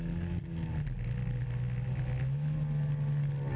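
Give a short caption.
Jet ski engine running at speed, its pitch stepping up and dropping back several times as the throttle is worked, over rushing water and spray.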